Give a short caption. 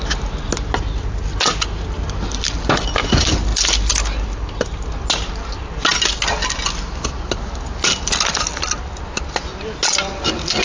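A hatchet splitting thin wooden boards into kindling, with repeated sharp, irregular cracks and knocks as the blade strikes and splits the wood, over a steady low rumble.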